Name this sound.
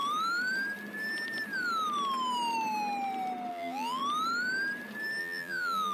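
ambulance siren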